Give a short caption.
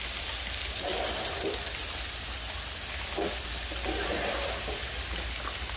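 Freezing rain and sleet falling, a steady pattering hiss, with a few faint short knocks or scrapes here and there.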